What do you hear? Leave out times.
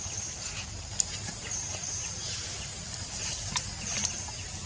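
Outdoor jungle ambience: a high-pitched insect trill that comes and goes in short spells over a steady low rumble, with a few faint clicks.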